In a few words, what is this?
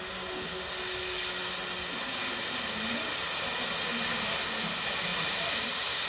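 cutting torch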